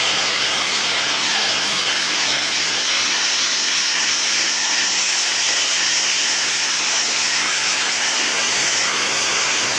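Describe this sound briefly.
Tall waterfall plunging into a rocky pool: a steady, loud rush of falling water, loud enough to drown out talk.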